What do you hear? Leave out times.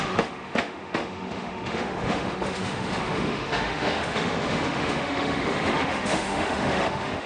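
Melbourne Metro suburban electric trains passing close by.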